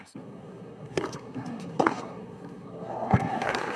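Tennis ball struck by rackets three times in a rally, the strokes about a second apart, with a short vocal grunt from a player around the later strokes.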